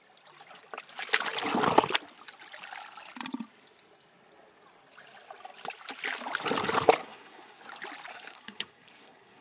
C. Dos Calas, Benidorm, Alicante, Espagne - Benidorm - Espagne - Crique de Ti Ximo
Benidorm - Province d'Alicante - Espagne
Crique de Ti Ximo
Ambiance 1
ZOOM H6